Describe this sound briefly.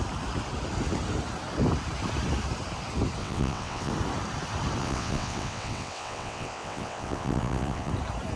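Wind rushing over the microphone.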